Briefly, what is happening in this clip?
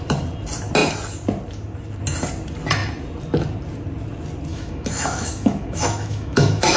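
A metal fork clinking and scraping against a stainless steel mixing bowl as shredded vegetable and chicken filling is stirred, in quick irregular strikes.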